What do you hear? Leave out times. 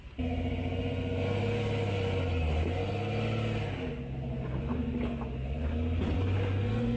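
Off-road 4x4 engine running and revving, its pitch rising and falling.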